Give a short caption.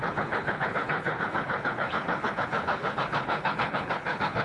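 South Maitland Railways 10-class 2-8-2T steam tank locomotive working hard, its exhaust beating in a fast, even rhythm.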